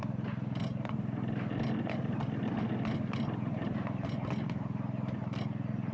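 Petrol engine of a petrol-hydraulic miniature-railway locomotive running at a steady pitch, with irregular clicks and clatter from the train's wheels on the 7¼-inch gauge track.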